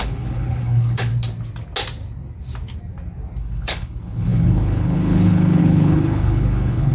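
Sharp plastic clicks and snaps as a table fan's front grille is pressed and clipped into place, four or five single clicks. From about four and a half seconds in, a low mechanical rumble swells, is loudest around five and a half seconds in, then eases.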